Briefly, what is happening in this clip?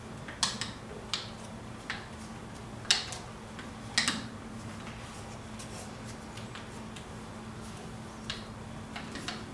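Scattered sharp metallic clicks and taps of a cylinder wrench being moved and re-seated on a K-Series waterjet pump's seal head nut as the nut is turned loose, over a steady low hum.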